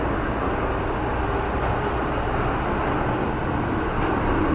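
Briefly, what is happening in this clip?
MTR M-train electric multiple unit running at speed through a tunnel, heard from inside the carriage.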